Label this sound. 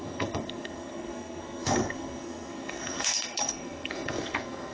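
desoldering pump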